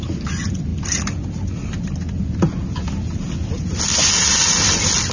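Wind and sea noise on an open boat: a steady low rumble, with a hissing rush about three and a half seconds in that lasts over a second.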